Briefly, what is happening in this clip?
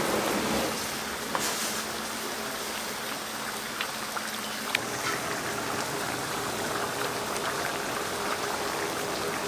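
Steady sizzling hiss of hot oil, typical of pork cutlets deep-frying, with a few light clicks and ticks.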